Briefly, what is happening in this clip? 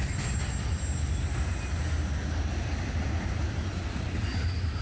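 Double-stack intermodal freight train rolling past: a steady rumble of well-car wheels on the rails, with high-pitched wheel squeal coming and going several times.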